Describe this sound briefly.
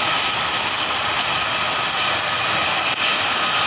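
Airbus A320-200's twin jet engines at takeoff power during the takeoff roll.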